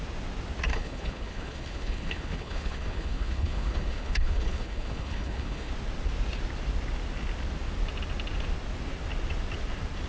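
A few sharp metallic clicks and taps, the loudest about four seconds in, then lighter ticking near the end, over a low rumble. This is a screwdriver and hands working the positive terminal clamp of a jet ski's battery to disconnect it.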